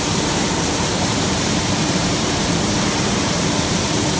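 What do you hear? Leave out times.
Steady hiss and crackle of a robotic arc welder working, over factory machinery hum.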